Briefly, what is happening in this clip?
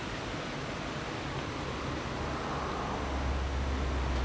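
Steady rushing of a flowing river.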